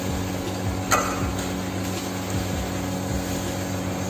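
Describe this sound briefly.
A steady low mechanical hum with a few soft low thumps.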